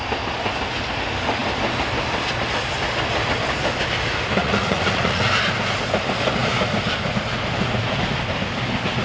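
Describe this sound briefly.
Electric freight train of container wagons passing.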